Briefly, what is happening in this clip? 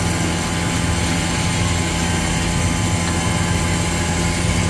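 Air-conditioner condensing unit running steadily, a compressor and fan hum with even low tones, while it draws more than its rated current at low suction pressure.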